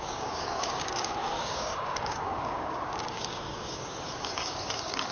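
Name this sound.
spray can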